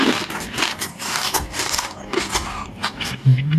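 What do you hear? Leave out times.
Close-miked crunching and chewing as crispy battered fried chicken is bitten into and eaten, with many irregular crackles of the crust.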